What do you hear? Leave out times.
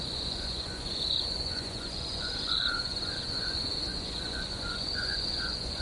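Pond ambience at night: crickets trilling steadily in a high continuous chorus.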